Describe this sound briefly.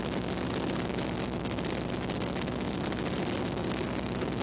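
Vintage open-cockpit biplane's radial engine and propeller running steadily in cruise, a constant drone with wind rushing and buffeting over the open cockpit.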